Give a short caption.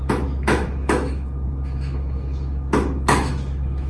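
Sharp knocks from a hand tool at work on a bathroom floor drain and its fittings.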